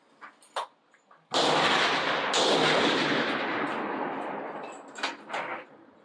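Two benchrest rifle shots about a second apart from the covered firing line. Their report rolls on and fades over some three seconds, with a few light clicks before and after.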